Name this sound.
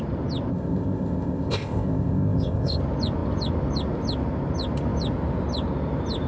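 chick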